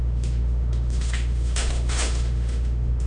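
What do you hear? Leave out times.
2019-20 Panini Hoops basketball cards being handled and flicked through by hand, with crinkles from foil pack wrappers.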